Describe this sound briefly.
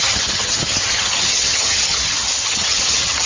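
Food frying in hot oil in an aluminium kadai.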